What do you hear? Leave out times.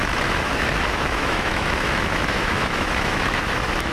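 Steady wind rush at highway speed over a 2023 Yamaha R1 sport bike, with the engine running underneath at cruising revs.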